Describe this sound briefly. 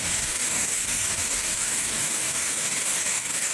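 Steady rushing of a waterfall cascading over rock ledges into a pool.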